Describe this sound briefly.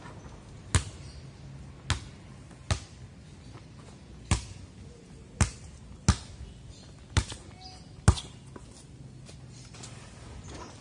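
Basketball bouncing on a paved outdoor court.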